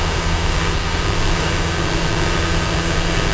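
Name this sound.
mains hum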